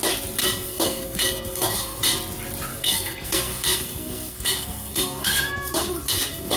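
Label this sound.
wok stir-frying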